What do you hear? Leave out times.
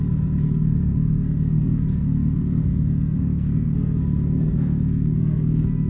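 A vehicle engine idling steadily: an even low hum that does not change, with a few faint clicks and knocks over it.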